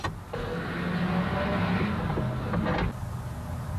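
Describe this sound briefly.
Table saw blade being fitted: a few light metal clicks as the blade and arbor hardware are handled.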